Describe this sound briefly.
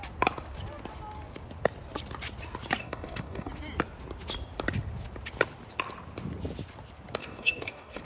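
Pickleball rally.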